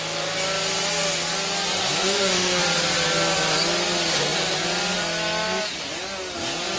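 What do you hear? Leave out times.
Chainsaw cutting a roof ventilation opening over a burning house, over a steady hiss.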